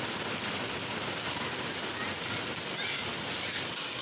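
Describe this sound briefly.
Steady rain falling on open ground, an even hiss with individual drops ticking now and then.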